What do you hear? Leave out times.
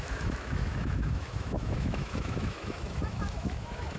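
Wind buffeting a handheld microphone on a walk: a loud, uneven low rumble broken by frequent short knocks.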